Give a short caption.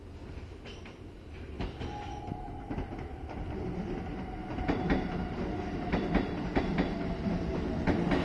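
Electric commuter train passing close by: a steady rumble of wheels on rail with rapid clicks over the rail joints, and a motor whine that falls slowly in pitch.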